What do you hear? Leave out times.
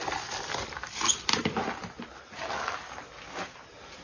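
Footsteps crunching and scuffing on gravel and loose stone rubble, at an uneven pace.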